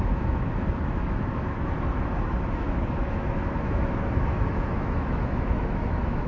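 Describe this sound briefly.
Steady road noise inside a moving car's cabin at highway speed: low tyre and engine rumble with a faint steady hum, unchanging throughout.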